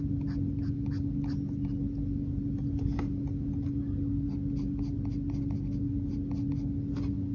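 Graphite pencil scratching on paper in quick, short sketching strokes, a few a second, over a steady low hum.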